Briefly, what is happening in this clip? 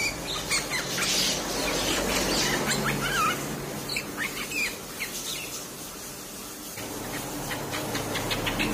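Bulbuls calling: a string of short chirps and slurred whistled notes.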